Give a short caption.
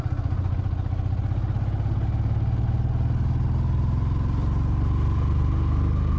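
Motorcycle engine running steadily as the bike climbs a mountain road.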